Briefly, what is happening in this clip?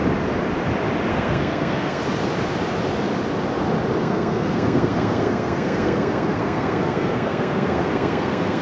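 Ocean surf.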